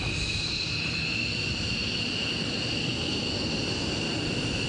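Jet turbine engine running with a high whine that slowly rises in pitch, over a low rumble.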